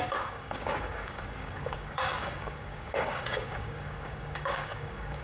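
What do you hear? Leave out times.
Metal ladle knocking and scraping against the side of a metal pot while stirring pieces of pork in sauce.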